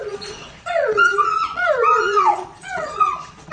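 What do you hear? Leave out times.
Dog whining and crying in excited greeting: a string of high whimpers, each sliding down in pitch, coming one after another with some overlapping.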